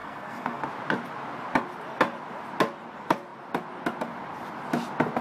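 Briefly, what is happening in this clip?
A hammer striking the wooden head of an oak whisky barrel, knocking the head down into place in the barrel's top.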